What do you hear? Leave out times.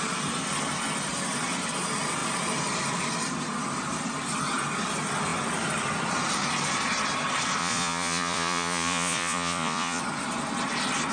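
Propane weed-burner torches running with a steady rushing hiss, preheating a cast iron brake drum and mild steel plate to 500–750 °F for welding.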